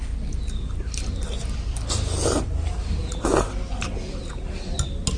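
Someone eating Maggi instant noodles: wet chewing and small mouth clicks, with two louder slurps about two and three seconds in.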